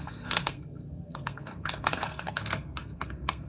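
A resealable plastic candy pouch crinkling as it is handled, making a run of small, irregular crackles.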